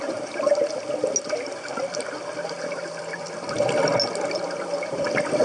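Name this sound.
scuba bubbles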